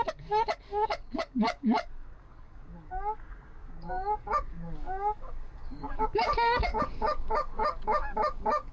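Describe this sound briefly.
Canada geese honking: rapid runs of short honks in three loud bursts, with fainter honks between them.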